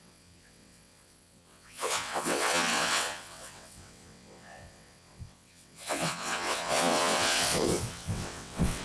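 A big hooked silver pike thrashing at the surface beside the boat: two bursts of splashing, a short one about one and a half seconds in and a longer one from about five and a half seconds in.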